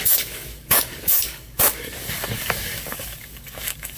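Airbrush spraying black paint in short flicked bursts, about five in the first two seconds, spattering speckles onto a crankbait, then quiet.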